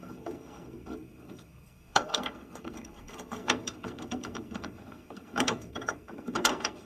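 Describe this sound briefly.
Aluminium tailgate-ladder brackets and steel hitch pins being handled and worked by hand, giving an irregular run of sharp metallic clicks, clacks and rattles with short pauses between them.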